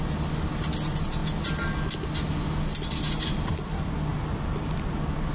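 Mercedes Sprinter van driving at motorway speed, heard from inside the cab: a steady engine and road-noise drone with a low hum, and a few short ticks now and then.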